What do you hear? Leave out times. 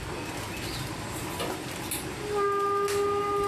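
A spoon clicks and knocks against a pressure cooker pot while rice and mutton are stirred.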